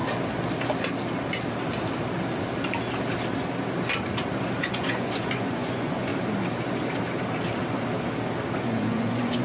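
Vegetable-and-noodle hotteok frying in hot oil on a flat griddle: steady sizzling with scattered sharp pops and clicks, a loud cluster of them near the end.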